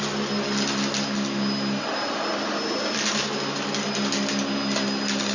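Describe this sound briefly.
Sanitaire upright vacuum running steadily on carpet: a constant motor hum with a thin high whine.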